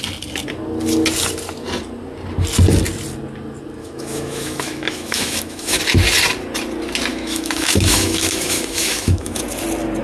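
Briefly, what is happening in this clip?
Handling noise from work on the ATV parts: a few dull knocks.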